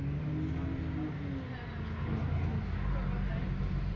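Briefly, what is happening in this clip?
Dennis E40D double-decker bus's diesel engine and drivetrain heard from the upper deck while driving.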